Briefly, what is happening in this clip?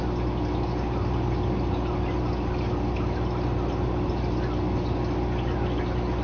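Steady bubbling and trickling of aquarium aeration from an air-driven sponge filter and a bubble curtain, with many small pops over a steady low hum.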